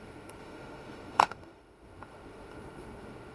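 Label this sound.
screwdriver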